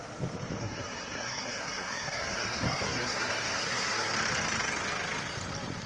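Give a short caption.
A jeep driving slowly past close by.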